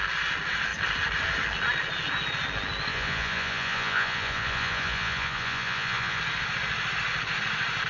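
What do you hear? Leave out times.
FM hiss and static from the small speaker of an old Sony ICF-C218 clock radio being tuned between stations.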